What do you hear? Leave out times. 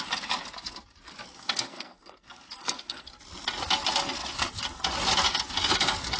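Electric go-kart powered by a car alternator converted into a motor, whining steadily as it drives along a gravel track, with the tyres crunching over the stones.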